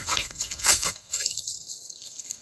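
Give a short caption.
Glossy slime being squished and stretched by hand with add-ins mixed through it, giving irregular wet clicks, pops and crackles.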